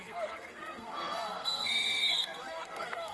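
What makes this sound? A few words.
whistle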